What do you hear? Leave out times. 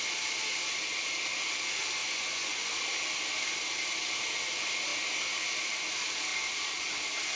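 Band sawmill running with its blade cutting through a large timber log: a steady, high hiss that does not change.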